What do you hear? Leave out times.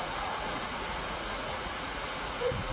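Small waterfall spilling into a rock pool.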